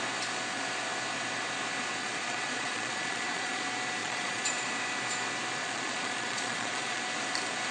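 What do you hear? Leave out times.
Matsuura MC-600V vertical machining center running under power: a steady mechanical hum with several high tones held throughout, and a few faint clicks.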